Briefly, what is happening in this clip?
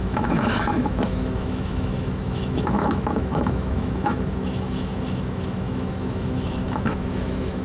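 Hands and channel-lock pliers working the drain nut on a stainless-steel bowl: a few scrapes and sharp metallic clicks.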